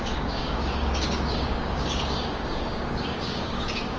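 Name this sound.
bird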